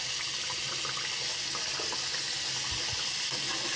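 Gujiyas deep-frying in hot ghee: a steady sizzle and bubbling with faint crackles.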